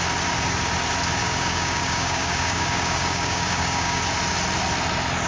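Ghazi tractor's diesel engine running steadily, driving a drum thresher that is being fed crop stalks, the engine's low drone mixed with the thresher's steady whirr. A faint falling whine near the end.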